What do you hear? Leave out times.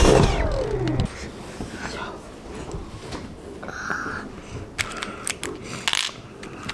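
Vacuum cleaner vacuuming a cargo bike's box.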